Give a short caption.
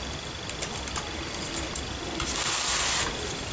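Craft knife trimming tissue paper around the curved edge of a balsa tailplane on a cutting mat: faint, scattered ticks and scratches of the blade.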